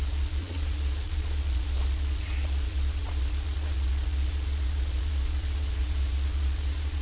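Steady low electrical hum in the recording, with a fainter steady higher tone above it and only a few faint ticks besides.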